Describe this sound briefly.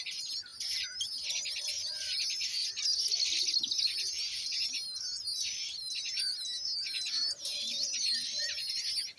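Nestlings begging in a grass nest, a continuous stream of rapid, thin, high-pitched chirps.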